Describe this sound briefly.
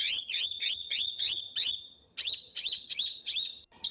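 Songbird recordings spliced together: fast, dense trills and chattering runs of rapidly repeated sharp notes, each phrase cut off abruptly before the next begins.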